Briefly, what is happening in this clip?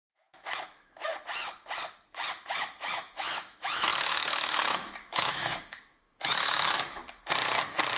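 Power drill boring into a concrete-filled steel door frame, with a hex-head self-drilling screw used as a throwaway bit. It starts after a moment's pause and runs first in a string of short bursts.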